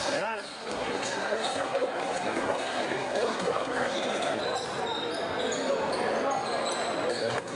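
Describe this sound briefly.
Basketball bouncing on a hardwood gym floor during play, heard amid the talk and calls of players and spectators, echoing in a large gym.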